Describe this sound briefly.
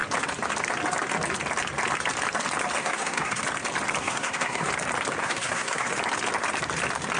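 Stadium crowd clapping steadily, a dense continuous patter of many hands with no break.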